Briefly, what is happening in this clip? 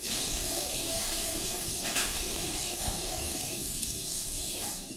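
Running water.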